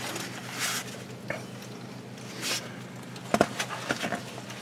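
Someone moving about in a shop, with soft shuffles, then a sharp knock about three and a half seconds in followed by a few lighter clicks, over a steady low hum.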